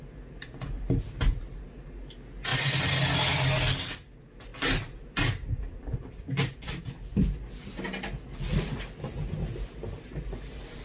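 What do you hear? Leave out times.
Packing tape pulled off a handheld tape dispenser across a cardboard box.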